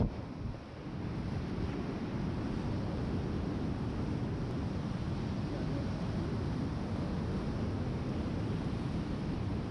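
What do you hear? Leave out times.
Whitewater rapids rushing and splashing around a kayak, the river at about 600 cfs, with water spray and wind buffeting the camera's microphone.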